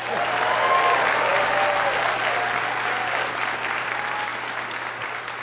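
A large theatre audience applauding, with a few cheers in the first half. The clapping starts suddenly and eases off toward the end.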